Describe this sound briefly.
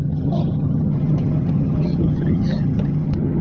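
Steady low engine drone and road noise heard from inside a car, a constant hum under a rumbling hiss.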